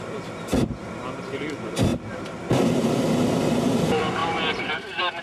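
Hot air balloon propane burner firing: two short blasts about a second apart, then a longer steady blast from about two and a half seconds in. Voices come in over it near the end.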